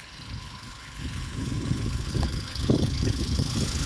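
Wind buffeting the microphone of a phone held out while riding a bicycle: an uneven low rumble that grows loud about one and a half seconds in.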